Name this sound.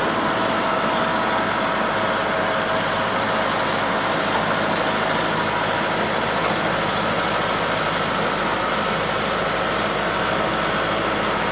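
tractor engine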